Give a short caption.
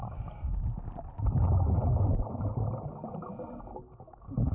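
Scuba diver breathing through a regulator underwater, heard through a submerged camera.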